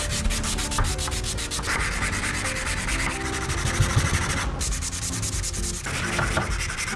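A small wooden piece rubbed by hand back and forth across sandpaper laid flat on a workbench: a fast, even scratching of several strokes a second, broken by short pauses about two-thirds of the way through.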